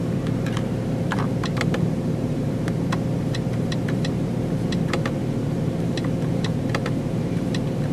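Light plastic clicks of steering-wheel control buttons being pressed, irregular, roughly two a second, over a steady low hum in the car's cabin.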